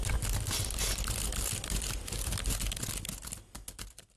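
Fast typing on a computer keyboard: a dense run of key clicks that fades out near the end.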